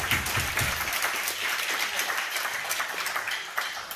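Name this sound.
applause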